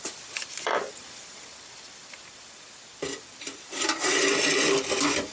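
Autolite carburetor body knocking and scraping against the metal rim and walls of a parts-cleaner can as it is worked down into it: a few light clicks and one sharp knock about half a second in, then a couple of seconds of rubbing and scraping near the end.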